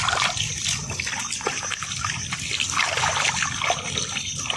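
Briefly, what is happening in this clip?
Shallow water splashing and sloshing in uneven bursts, with scattered small clicks and knocks.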